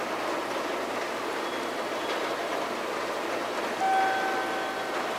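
Railway station platform ambience between announcements: a steady rushing hiss of background noise, with a brief faint pitched tone about three and a half seconds in.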